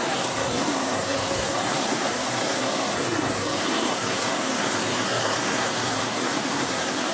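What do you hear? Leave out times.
ATV engine running as the quad rides a rough coastal track.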